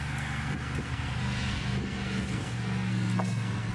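A steady low mechanical hum, a motor running in the background.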